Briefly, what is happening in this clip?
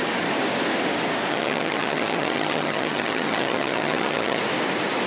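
Heavy rain pouring down steadily, a dense even hiss that does not let up.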